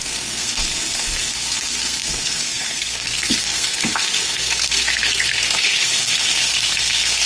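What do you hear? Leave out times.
Floured sheepshead fillets shallow-frying in smoking-hot oil in a skillet.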